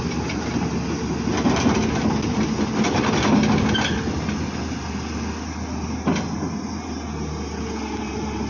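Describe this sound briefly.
Diesel engines of a 10-wheel dump truck and a crawler excavator running in deep mud.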